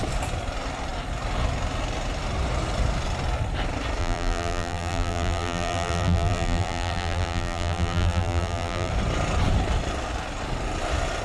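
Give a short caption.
ATV engine running while riding over a rough dirt trail, with low thumps from bumps in the ground.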